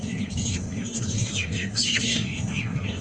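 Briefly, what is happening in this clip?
Budgerigars chirping and squawking in a fast, continuous chatter of short calls, over a steady low hum.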